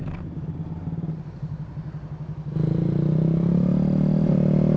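Automatic scooter's small engine idling with a low pulsing note while stopped at a red light, then opened up about three seconds in, its note stepping up in loudness and rising in pitch as it pulls away. A sharp click just before the end.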